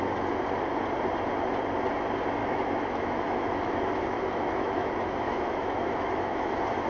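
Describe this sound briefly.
Steady road and engine noise inside a moving car's cabin, an even rumble with a faint constant hum.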